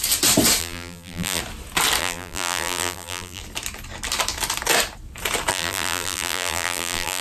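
Plastic mailer bag crinkling and rustling in irregular crackles as it is handled and cut open, the sharpest crackle about five seconds in.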